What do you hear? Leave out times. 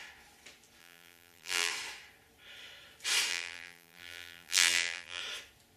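A man's heavy, forceful breaths, about seven loud puffed exhalations, two of them long and drawn out, as he strains with his arms and hands to bend a steel frying pan.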